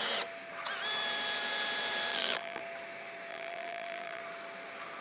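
Cordless drill driving pocket-hole screws into a joint of wooden window trim. A run ends about half a second in, and after a short pause a second steady whine lasts about a second and a half and stops abruptly. A faint steady hum remains.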